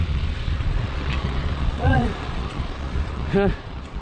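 Wind buffeting the microphone of a camera carried on a moving bicycle, as a steady low rush. Two short voice sounds come about two seconds in and near the end.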